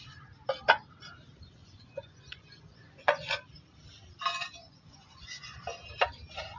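Fired clay barrel roof tiles clinking and knocking against one another as they are set down and slid into overlapping rows. The sound is a few separate sharp clinks, the loudest a little over half a second in.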